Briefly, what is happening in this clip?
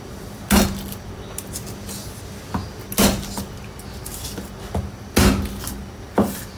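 Garlic cloves being smashed with the flat of a cleaver-style kitchen knife on a wooden chopping board.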